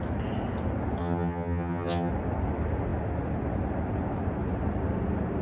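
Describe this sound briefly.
A handheld lighter flicked repeatedly with the thumb, a few sharp clicks.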